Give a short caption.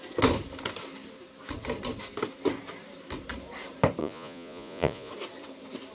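Irregular thuds and knocks from a mini-hoop basketball game: a small ball hitting the backboard, rim and floor, with feet and bodies bumping. A faint steady hum lies underneath.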